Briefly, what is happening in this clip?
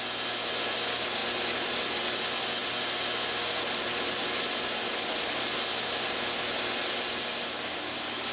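Enco 6-inch by 48-inch belt sander running steadily: an electric motor hum under a continuous hiss from the moving belt.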